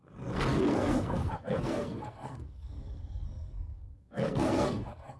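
The MGM logo's lion roar: a loud roar and a shorter one, then a quieter rumbling stretch. A second loud roar begins about four seconds in and fades away.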